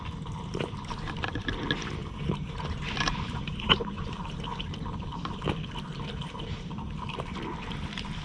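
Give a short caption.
Cat lapping water from a stone shrine water basin: a long run of small, irregular wet laps and clicks.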